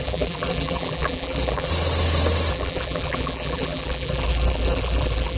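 Petai pods simmering in a pot of boiling water: steady bubbling with scattered small pops over a constant low hum.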